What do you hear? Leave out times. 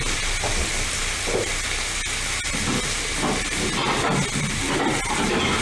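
Chicken drumsticks sizzling steadily on a hot ridged grill pan.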